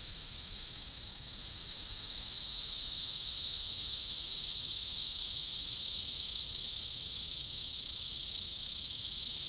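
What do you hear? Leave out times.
Eastern diamondback rattlesnake rattling its tail in one continuous high buzz, a defensive warning from the coiled snake.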